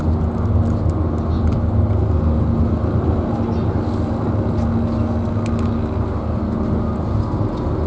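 A cat crunching dry kibble, heard as faint scattered clicks over a steady low rumble.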